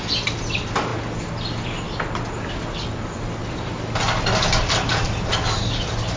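A steady low hum with a few faint, short chirps. About four seconds in comes a rougher stretch of rustling and clattering.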